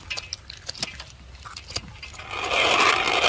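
A few faint snips of scissors cutting mantis shrimp shell. Then, about two seconds in, a wooden hand-cranked pepper mill starts grinding pepper steadily.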